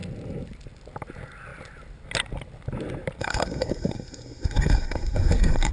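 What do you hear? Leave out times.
Muffled underwater sounds of a diver handling spearfishing gear: a few sharp knocks and clicks against the camera housing.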